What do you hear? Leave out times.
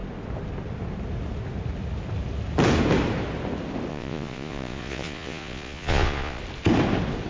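Daytime fireworks display.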